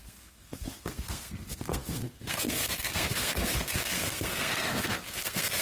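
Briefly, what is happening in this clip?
Packaging being handled: plastic bags crinkling and a foam insert scraping against a cardboard box, with a few sharp clicks early.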